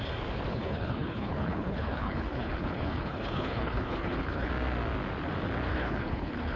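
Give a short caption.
Paramotor engine and propeller running steadily under heavy wind noise on the microphone during a low descent toward landing.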